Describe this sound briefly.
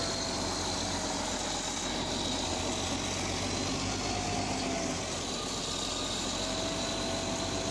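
Large wheel loader's diesel engine running under load, a steady heavy rumble with a whine that wavers up and down in pitch.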